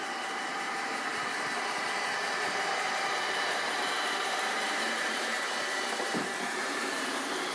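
iRobot Roomba 780 robot vacuum cleaning carpet: a steady whirring of its vacuum motor and brushes, growing louder over the first few seconds as it approaches. A brief knock about six and a half seconds in.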